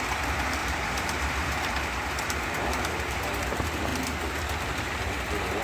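HO-scale model freight train rolling along the track: a steady low rumble with faint scattered ticks from the wheels.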